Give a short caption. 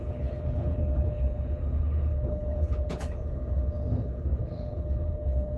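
Locomotive running along the track, heard from inside the cab: a steady low rumble with a constant whine.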